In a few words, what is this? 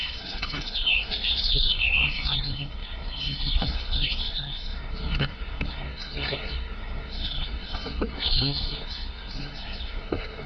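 songbird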